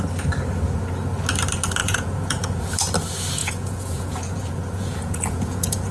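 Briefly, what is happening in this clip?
Typing on a computer keyboard: two short runs of quick key clicks.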